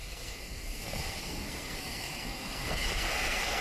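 Breaking surf washing around a camera held low in the water: rushing, churning foam that swells louder about three seconds in as a wave surges past.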